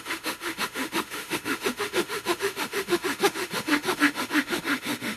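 Saw blade of a Victorinox Hercules pocket knife cutting through a half-dry, resinous larch branch in rapid, even back-and-forth strokes, about five a second, stopping just before the end.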